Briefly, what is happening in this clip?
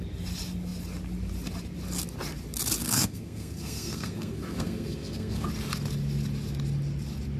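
Zipper of a tent carry bag being closed and nylon compression straps pulled tight, with scraping and rustling of the bag's fabric in short strokes.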